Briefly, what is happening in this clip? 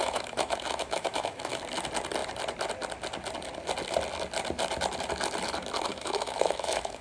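Crinkly wrapping of a large flat package being squeezed and handled, a faint continuous run of fine crackles and rustles.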